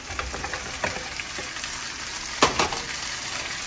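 Cut vegetables sizzling in butter in a frying pan as they are tipped in and stirred, with a few sharp clacks of the spatula against the bowl and pan. The loudest clacks come about two and a half seconds in.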